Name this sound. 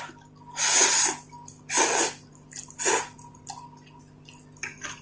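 noodle slurping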